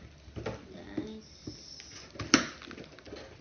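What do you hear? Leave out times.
A cardboard box being handled and cut open with scissors: scattered knocks, clicks and rustles of the cardboard.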